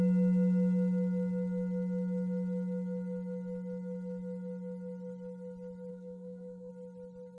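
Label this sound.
singing bowl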